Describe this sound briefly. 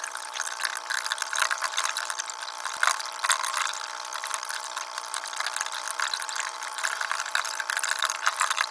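Sunnydaze Soothing Matrix tabletop fountain: a thin stream of water falls from its spout onto the mesh grate over its basin, making a steady trickling splash with small crackles.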